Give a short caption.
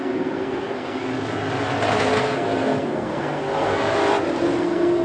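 Engines of classic-class dirt-track race cars running at racing speed as the pack laps the oval.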